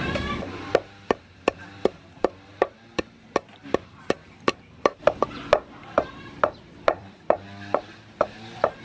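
Wooden pestle pounding black peppercorns in a wooden mortar: a steady run of sharp knocks, about two and a half a second, starting about half a second in.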